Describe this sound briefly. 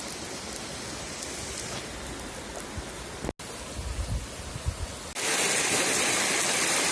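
Broth bubbling in a stone dizi pot over a wood fire, with small scattered crackles.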